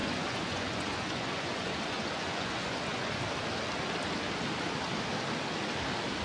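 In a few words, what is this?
floodwater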